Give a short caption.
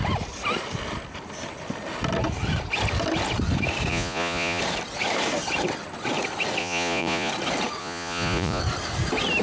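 Radio-controlled scale rock crawler picking its way over rough rocks: irregular knocks and scrapes of tyres and chassis on stone, with short squeaks in between.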